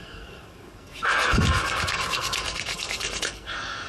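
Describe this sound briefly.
A deep breath drawn through hands cupped over the face.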